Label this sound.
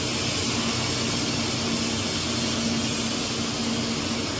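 machinery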